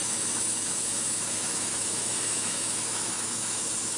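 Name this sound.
airbrush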